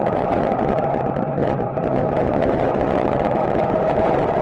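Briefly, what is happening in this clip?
Small-block Chevy V8 of a dirt-track street stock car running hard at racing speed, heard from inside the car.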